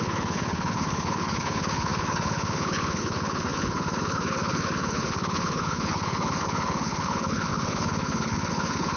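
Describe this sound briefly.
Walk-behind wheat reaper's small engine running steadily under load as its cutter bar mows standing wheat.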